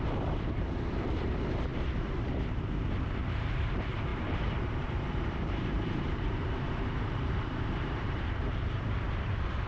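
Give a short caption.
Honda Super Cub C125's single-cylinder engine and exhaust while riding.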